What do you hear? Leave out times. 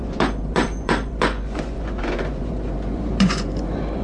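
Small cobbler's hammer tapping nails through a leather insole into a shoe last, tacking the insole in place.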